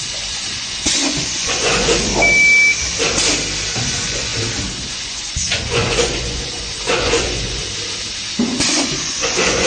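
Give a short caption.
Automatic cup filling and sealing line running, with repeated bursts of pneumatic air hiss and mechanical clunks over a steady machine hum.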